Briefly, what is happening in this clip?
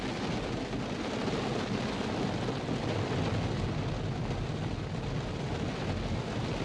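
Steady rain falling on a Tesla's roof and windshield, mixed with tyre hiss on the wet road, heard from inside the cabin of the moving car.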